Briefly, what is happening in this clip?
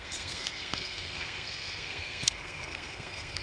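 Two steam locomotives double-heading a passenger train, LMS Ivatt Class 4MT 43106 and BR Standard Class 2MT 78018, drawing slowly closer round a curve.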